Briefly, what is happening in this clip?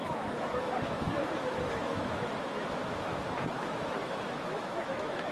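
Fast white water rushing steadily through a concrete channel, with people's voices and shouts over it.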